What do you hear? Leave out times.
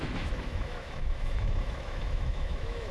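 Aerial fireworks going off.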